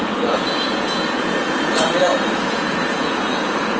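Steady outdoor background noise like a distant city hum, with a single sharp click about two seconds in and a brief snatch of a voice just after.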